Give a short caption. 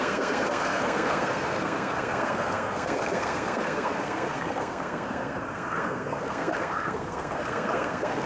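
Small ocean waves breaking gently on a sandy beach and washing up the shore.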